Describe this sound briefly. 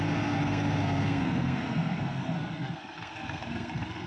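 Sonalika DI 750 tractor's diesel engine working under load with a heavily laden trolley.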